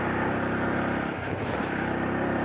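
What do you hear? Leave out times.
Yezdi Roadster's single-cylinder engine pulling the bike uphill, its note rising in pitch.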